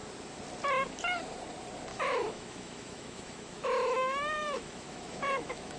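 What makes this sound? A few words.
cat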